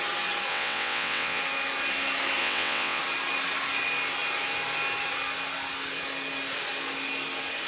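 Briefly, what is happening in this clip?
AEG CX7-1-30EB cordless stick vacuum running steadily: a motor whine over a rushing hiss, with its motorised brush head working the floor.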